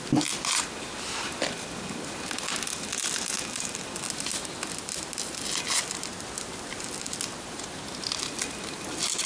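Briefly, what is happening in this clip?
A small knife scraping and peeling the skin off a small vegetable in short, irregular scratchy strokes, mixed with the crackle of wood burning in a small camp stove.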